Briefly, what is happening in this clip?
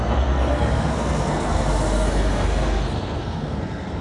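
Street traffic noise.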